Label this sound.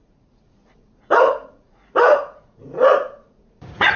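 dog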